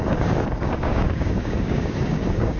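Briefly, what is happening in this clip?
Loud wind buffeting on the microphone while riding on a moving motorcycle, with the engine and road rumble running underneath.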